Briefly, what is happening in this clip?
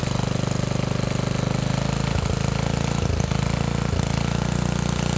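Engine of a 1960 Snow Bird walk-behind snowblower running steadily.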